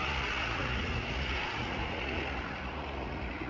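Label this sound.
vehicle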